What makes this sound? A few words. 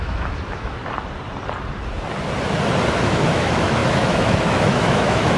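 stream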